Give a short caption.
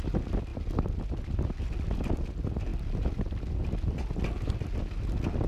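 Wind buffeting a GoPro Hero 5 Session's microphone as a cross-country mountain bike is ridden, with a steady low rumble and constant rapid clicks and rattles from the tyres and bike over the dirt trail.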